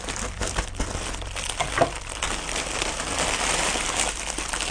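Grey polyethylene mailer bag crinkling and rustling as it is cut open with scissors and a hand rummages inside it among the clear plastic-wrapped contents.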